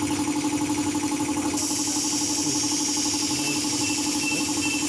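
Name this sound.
air compressor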